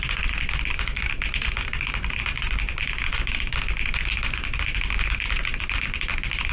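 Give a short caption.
Rapid, continuous typing on a mechanical keyboard fitted with Tecsee Jadeite/Diamond linear switches lubed with Krytox 205g0, in a gasket-mount 75% board with a brass plate, the keys bottomed out hard.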